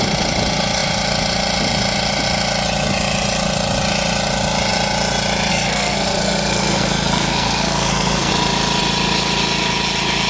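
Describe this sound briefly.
Engine of a 9 HP agri-cart power weeder running, with rapid low pulsing.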